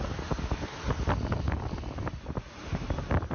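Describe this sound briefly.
Highway traffic and road noise heard from a moving car, a dense low rumble that rises and falls.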